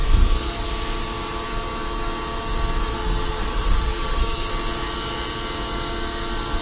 坂里水庫, Beigan Township - Next to the reservoir
In the mountains, Next to the reservoir, Noise from power plants